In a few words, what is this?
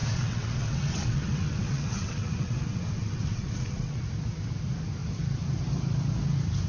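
rumble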